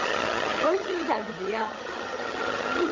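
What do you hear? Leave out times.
Handheld hair dryer running steadily: a constant blowing noise with a low hum under it.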